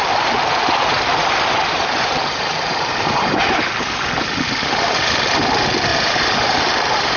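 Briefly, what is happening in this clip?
A dinghy's small outboard motor running steadily while under way across the water.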